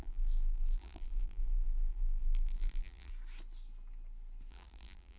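Pages of a photobook turned by hand: about four short, soft paper rustles, the clearest near the middle. Under them a steady low hum and a faint high whine.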